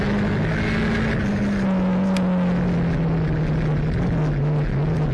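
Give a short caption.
Banger race car's engine heard very loud from inside the stripped cockpit.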